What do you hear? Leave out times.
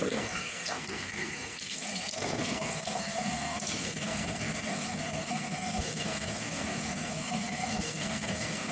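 Bathroom sink faucet running in a steady stream.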